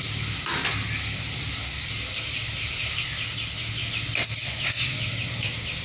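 Scissors snipping through bottle gourd stems and leaf stalks: one sharp snip just under half a second in, then a quick run of several snips around four seconds in.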